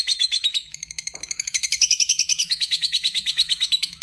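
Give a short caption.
Fischer's lovebird singing its long 'ngekek' chatter.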